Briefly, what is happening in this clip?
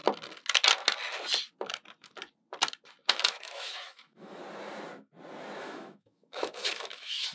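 Small magnetic balls clicking and rattling against one another in rapid runs of sharp clicks, broken by a few short pauses.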